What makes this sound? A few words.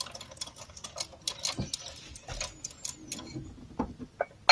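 clicks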